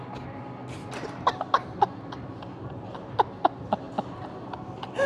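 A man grunting and breathing out sharply with effort through the reps of a chest-press set, in short strained bursts, one drawn out and falling in pitch near the end. Short knocks sound among them.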